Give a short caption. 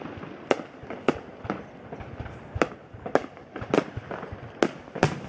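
Aerial fireworks display: shells bursting in a rapid, irregular run of bangs over a steady rumble.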